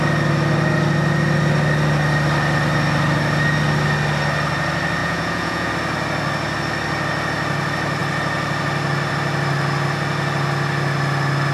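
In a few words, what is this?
motorcycle engine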